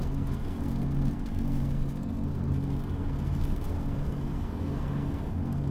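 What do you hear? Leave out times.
Dennis Trident double-decker bus's diesel engine running hard under load, heard from inside the bus as a steady low drone.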